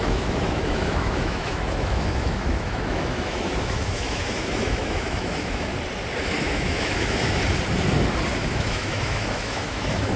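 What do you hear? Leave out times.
Small sea waves lapping and washing over a rocky shore, with wind buffeting the microphone.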